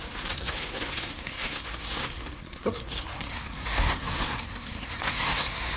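Plastic mailer bag crinkling and rustling as it is torn open and a small item in plastic wrap is pulled out, with irregular crackles throughout.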